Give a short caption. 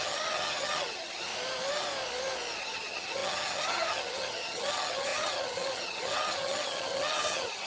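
Cordless drill spinning a ball hone (flex hone) inside the oiled cylinder bore of a Yamaha G29 golf cart engine, the abrasive balls scraping the cylinder wall while the drill motor whines with a pitch that wavers up and down. This is the honing stage that puts a crosshatch on the cylinder wall ahead of a new piston and rings.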